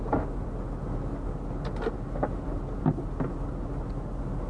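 Steady low engine hum heard from inside a car cabin, with a handful of sharp clicks scattered through it.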